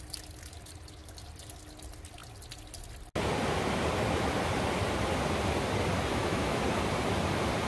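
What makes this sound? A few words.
stream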